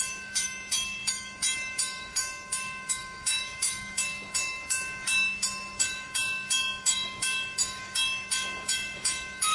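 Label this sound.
steam train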